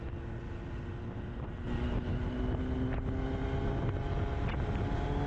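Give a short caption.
Kawasaki ZX-10R's inline-four through an Austin Racing aftermarket exhaust, heard from on the bike as it accelerates and cruises.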